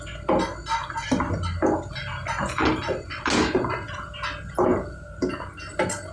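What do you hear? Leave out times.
Spatula stirring a thick, sticky mango barfi mixture in a non-stick kadhai.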